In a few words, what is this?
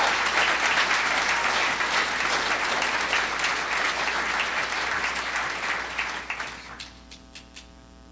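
audience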